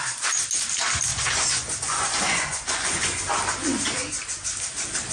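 Dexter heifer eating hay from a feeder, with rustling and crunching throughout. A low, closed-mouth moo begins about half a second in and lasts about two seconds.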